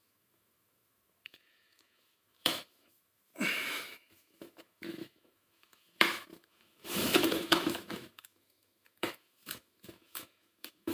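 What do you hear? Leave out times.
A cardboard retail box being cut open with a folding pocket knife: short bursts of slicing and tearing at the seals and cardboard scraping, with quiet pauses between.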